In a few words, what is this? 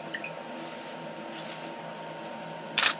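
camera shutter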